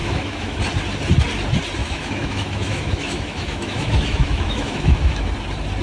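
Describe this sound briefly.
Handling noise from crocheting yarn with a metal hook: a low rumble with irregular soft knocks and faint rustles as the hands work the stitches.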